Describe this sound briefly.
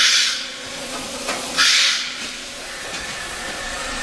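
Daewoo DVC-320 vertical machining center running: a steady hiss with a low hum.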